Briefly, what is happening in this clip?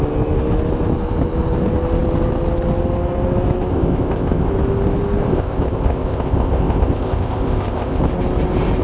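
Kawasaki Ninja ZX-10R's inline-four engine under way.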